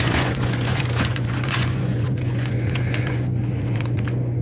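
Clear plastic wrapping crinkling and crackling as a rolled diamond painting canvas is handled, busiest in the first two seconds with one sharp crackle, then quieter over a steady low hum.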